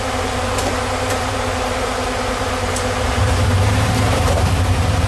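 Engine of a modified Toyota Land Cruiser rock crawler running at low revs as it crawls over rock, getting louder and throatier about three and a half seconds in as it is given more throttle.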